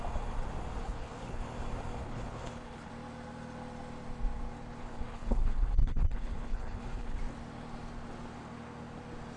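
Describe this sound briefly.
Warn Zeon 10-S electric winch motor whining steadily under load as it hauls on the cable, its pitch wavering slightly, over the low hum of a running truck engine.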